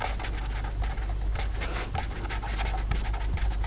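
Pen writing on paper: faint, quick scratching strokes as a word is written, over a low steady hum.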